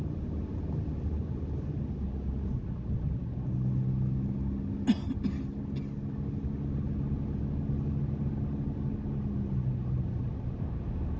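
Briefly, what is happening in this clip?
Engine and road rumble inside a moving car's cabin, with the engine pitch rising and falling as it drives, and heavy trucks close by in the next lanes.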